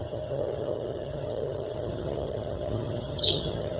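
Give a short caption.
Short, high calls of a sabiá (thrush), each a quick downward sweep.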